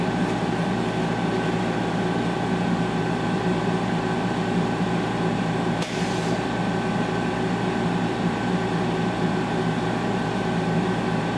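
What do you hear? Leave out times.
A motor or engine running steadily at one pitch.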